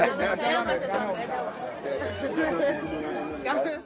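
Several people talking at once, overlapping chatter with no other sound standing out.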